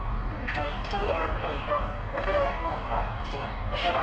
Poznan, main train station, platform - announcements in the cold
delayed trains announcements. hum of a resting train engine in the distance
15 November 2012, ~18:00